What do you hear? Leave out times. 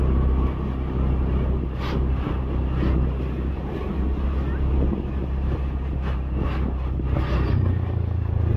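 Riding on a motorcycle or scooter: a steady low engine and road drone that shifts a little in pitch as the speed changes.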